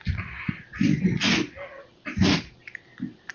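A dog huffing in rough play: two loud, breathy huffs about a second apart, with softer scuffling noises before them.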